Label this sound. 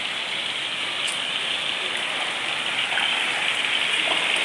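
rain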